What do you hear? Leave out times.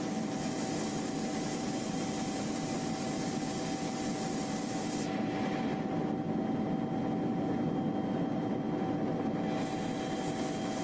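Helicopter in flight heard from inside the cabin: a loud, steady drone of engine and rotor with steady humming tones. A higher hiss comes and goes several times over it.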